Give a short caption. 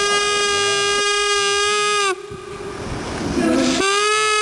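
Paper flute, a rolled paper tube with a creased paper flap as its reed, sounded by sucking air through the tube so the flap vibrates.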